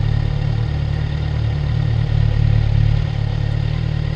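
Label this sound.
motorcycle engine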